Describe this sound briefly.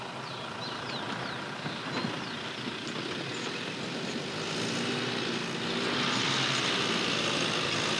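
Mercedes-Benz X-Class pickup's 2.3-litre four-cylinder turbo diesel running as the truck drives slowly over rough, rocky ground.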